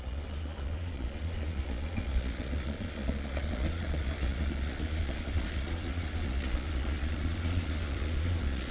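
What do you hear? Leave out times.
A train passing on the track behind a class 193 Siemens Vectron electric locomotive.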